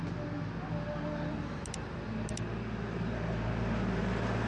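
Motor vehicle engine running nearby, growing louder toward the end over a steady low hum, with two quick pairs of short high ticks about two seconds in.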